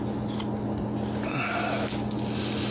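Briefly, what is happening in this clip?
Trading cards being handled and flipped through by hand: faint slides and flicks of card stock over a steady low hum.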